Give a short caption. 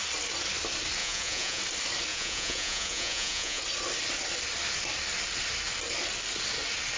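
Potato cubes sizzling steadily as they fry in mustard oil in a metal kadai, with a metal spatula scraping against the pan now and then as they are stirred.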